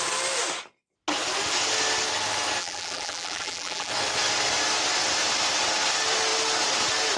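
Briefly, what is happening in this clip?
Makita UC4041A 1,800 W electric chainsaw running and cutting through wood.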